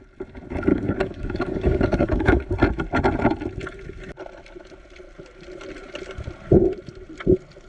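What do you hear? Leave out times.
A steady rushing hiss.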